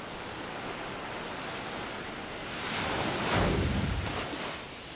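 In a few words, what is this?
waves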